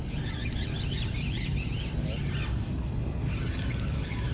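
Revros 2500 spinning reel being cranked as a hooked tilapia is reeled in to the bank, over a steady low rumble.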